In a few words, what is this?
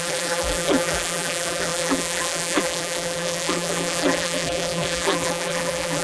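frying food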